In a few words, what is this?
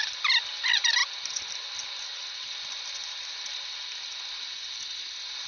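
ribbon cable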